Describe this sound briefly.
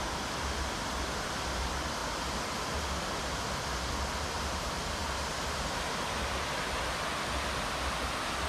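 Fountain jets falling into a pond: a steady rush of splashing water.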